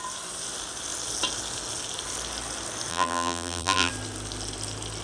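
Diced potatoes frying in hot fat in a cast-iron kazan, a steady sizzle. A metal skimmer clinks and scrapes against the pot a few times.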